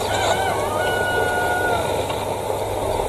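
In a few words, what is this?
rooster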